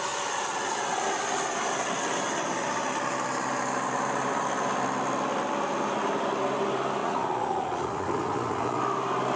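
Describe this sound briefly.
Kubota M6240SUH tractor's turbodiesel engine running steadily through a new aftermarket exhaust pipe.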